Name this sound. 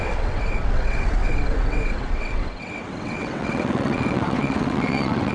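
cricket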